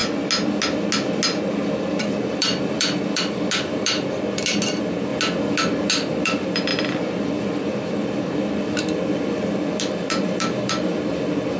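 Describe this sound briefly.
Hand hammer striking a hot cable-Damascus steel axe head on the anvil, in runs of quick, ringing blows with short pauses between them. A steady hum runs underneath.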